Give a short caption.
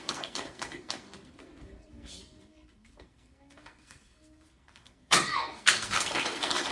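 Two taekwondo board breaks, each a sharp kiai shout with the crack of a board breaking under a kick.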